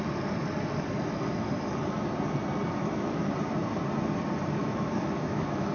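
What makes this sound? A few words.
room ambience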